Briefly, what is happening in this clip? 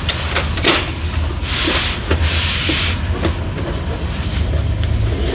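Plastic handling sounds from an HP LaserJet M15w laser printer as its toner cartridge is seated, its cover shut and the body turned around.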